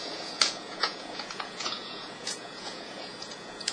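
Fingers picking at the plastic shrink-wrap on a CD jewel case: a scatter of small, irregular plastic clicks and ticks, the sharpest about half a second in.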